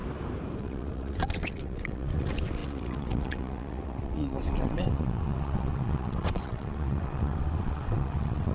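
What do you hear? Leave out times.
Wind buffeting the microphone, a steady low rumble, with scattered sharp clicks and ticks.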